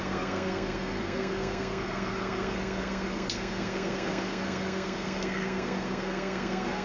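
Steady hum of a running motor, with one sharp click about three and a half seconds in.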